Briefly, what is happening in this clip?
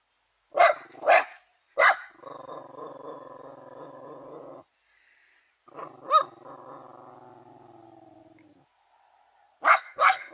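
A terrier barking sharply at a hedgehog, the barks often coming in quick runs of three, with long, low, steady growls between them.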